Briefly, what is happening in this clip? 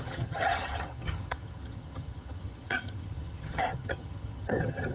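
Chef's knife dicing raw lamb liver on a stone slab: a few irregular, soft knocks and clicks of the blade meeting the stone.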